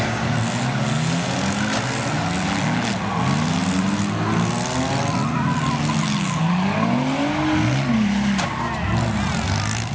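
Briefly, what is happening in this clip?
Several six-cylinder demolition derby cars revving hard at once, their engine notes rising and falling over one another, with occasional bangs from cars hitting each other.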